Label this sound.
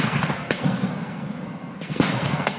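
fireworks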